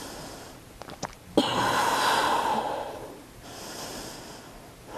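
A woman's slow breathing, in and out. The loudest breath begins sharply about one and a half seconds in, just after a couple of faint clicks.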